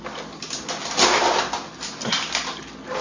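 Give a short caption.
Dishes and cutlery clinking and scraping in irregular bursts of clatter.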